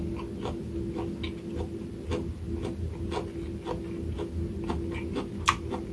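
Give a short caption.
A person chewing a mouthful of raw butterbur leaf wrap close to the microphone: faint, irregular mouth clicks and crunches.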